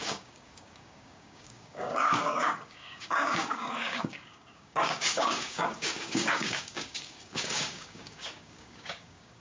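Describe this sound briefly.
Small dog growling and snarling in repeated bouts while it plays with a ball during fetch, with knocks and scrapes as it mouths the ball.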